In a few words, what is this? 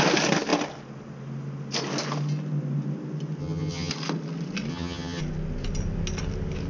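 crawdads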